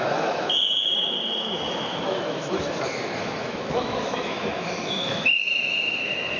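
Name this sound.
whistle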